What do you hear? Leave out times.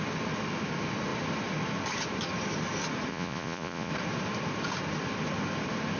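Steady hum of air conditioning and equipment fans in an Airbus A320 cockpit with the engines shut down, with a faint steady whine.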